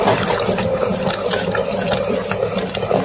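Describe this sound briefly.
A spoon stirring a thick mutton curry of mashed gongura and chukka greens in a metal pot, with quick irregular knocks and scrapes against the pot over a steady low hum.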